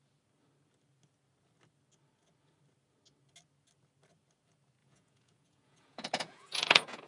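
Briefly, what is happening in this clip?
A brass padlock and steel lock picks being handled: faint ticks of picking.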